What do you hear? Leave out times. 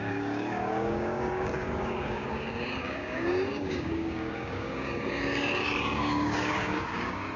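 Car engine revving up and down again and again over steady tire squeal and skidding: a car doing burnouts or donuts.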